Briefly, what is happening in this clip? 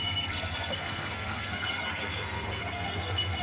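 Freight train rolling slowly past with its steel wheels squealing on the rails.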